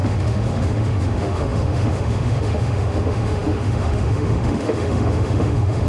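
Narrow-gauge train running along the track: a steady low rumble with faint clicking from the wheels on the rails.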